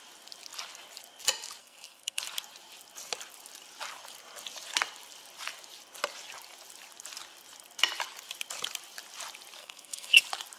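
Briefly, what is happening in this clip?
A metal spoon stirring a thick, wet batter of whole mung beans and diced jicama in a glass mixing bowl.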